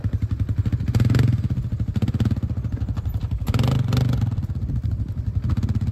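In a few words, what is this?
ATV engine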